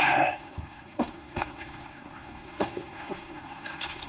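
Shallow pond water splashing briefly as a hand reaches in for stones, followed by four sharp clicks spread over the next few seconds, over a faint trickle of water.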